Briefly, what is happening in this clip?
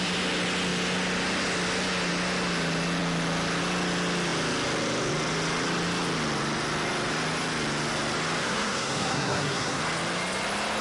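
Super stock pulling tractor's turbocharged diesel engine running flat out under heavy load while dragging a weight-transfer sled.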